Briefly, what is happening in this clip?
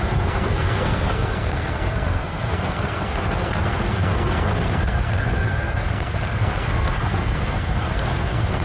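Wind buffeting the microphone and road and traffic noise while riding a small motorcycle, a steady low rush throughout.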